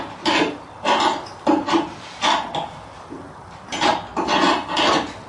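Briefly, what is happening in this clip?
Scissor jack being cranked down by hand to lower the car onto its spare tire.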